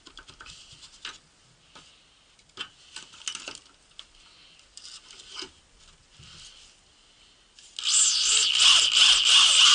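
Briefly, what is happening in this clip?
Handheld angle grinder running loud and steady, its pitch wavering as it bites into the work.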